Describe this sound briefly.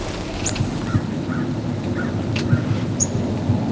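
Birds calling outdoors: a handful of short, high chirps and a few fainter calls, over a low rustling background.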